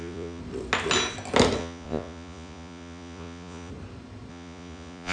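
A metal knife and spoon clinking against a plate and being set down on a countertop: a cluster of clatters about half a second in, a smaller clink shortly after, and a single sharp knock near the end.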